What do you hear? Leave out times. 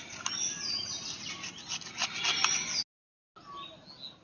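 Ginger rubbed on a small flat stainless-steel hand grater over a steel bowl.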